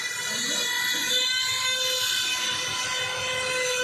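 Mobile crane running while it holds a heavy load, giving a steady high whine with evenly spaced overtones.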